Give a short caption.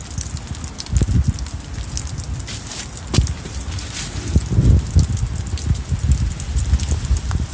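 Wind rumbling unevenly on the microphone, with scattered irregular ticks and clicks throughout.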